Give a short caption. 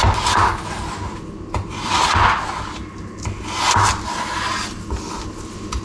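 A chef's knife chops a carrot on a bamboo cutting board, the blade knocking sharply on the wood.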